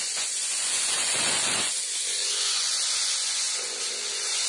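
Big Dipper BD-1500 1500-watt fog machine jetting fog with a loud, steady hiss that is strongest in the first two seconds.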